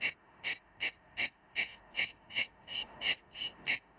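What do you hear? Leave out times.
Male Mediterranean cicada (Cicada orni) singing.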